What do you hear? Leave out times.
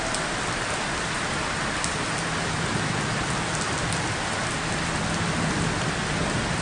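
Steady rain falling in an even hiss.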